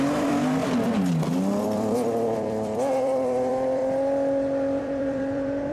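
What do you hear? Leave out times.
Rally car engine held at high revs.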